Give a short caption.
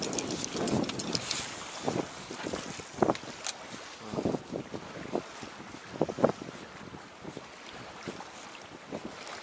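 Small waves lapping against the hull of a small boat, with wind on the microphone and irregular sharp knocks scattered throughout.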